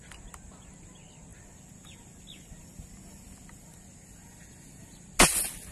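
A sudden sharp snap and rush about a second before the end, fading over about half a second: a slingshot fishing arrow being shot. Faint bird chirps before it.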